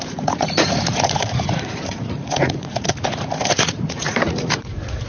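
Crinkling and crackling of a clear plastic cover being handled and pulled off the open end of a new spin-on oil filter by hands in disposable gloves, with many small irregular clicks.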